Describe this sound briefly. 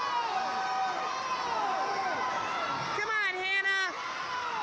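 A poolside crowd of spectators and swimmers cheering and shouting for racers, many voices at once.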